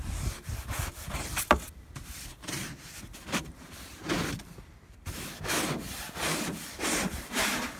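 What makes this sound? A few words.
snow brushing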